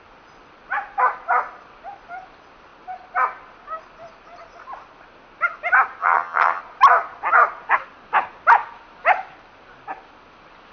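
A dog barking: a few scattered barks, then a quick run of about a dozen barks starting a little past halfway.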